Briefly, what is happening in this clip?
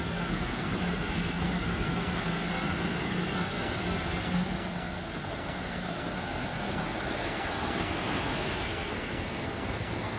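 Vehicles driving through deep, fast-flowing floodwater.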